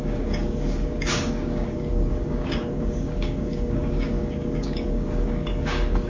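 A man chewing a mouthful of pumpkin fritter, with a few brief soft mouth and breath noises over a steady low hum.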